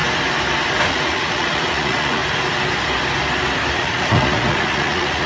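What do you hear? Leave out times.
A steady low mechanical hum throughout.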